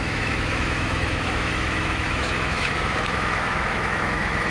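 Small petrol engine running steadily at a constant speed, a low, even hum, with a few faint ticks near the middle.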